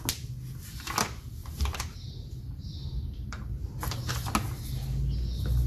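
Paper flour bag crinkling and rustling in the hand as flour is poured from it into a plastic bowl, with several sharp, crisp crackles at irregular moments.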